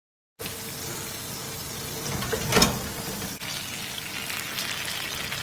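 A hot baking tray of chicken pieces, potatoes and peppers sizzling and crackling in its juices, fresh out of a 220-degree oven. There is a brief clunk a little under three seconds in.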